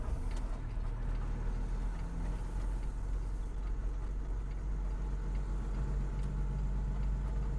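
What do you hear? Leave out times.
Kenworth road train's diesel engine running under way, a steady drone with heavy low rumble and road noise.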